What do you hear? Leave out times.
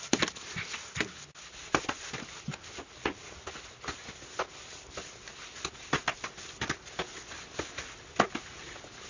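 Hands kneading and slapping a heap of wet mud, with irregular squelches and sharp clicks.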